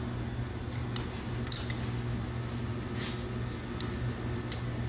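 A few faint, scattered metallic clicks and clinks as the brass fittings and valve of a nitrogen charging kit on a hydraulic accumulator are handled, over a steady low hum.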